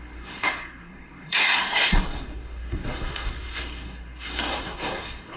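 Cooking sounds at a stockpot: a short loud rush about one and a half seconds in as chopped onions and spices are tipped in from a plate, a clink on the pot right after, then soft rustling and small knocks as collard greens are pushed down into the pot.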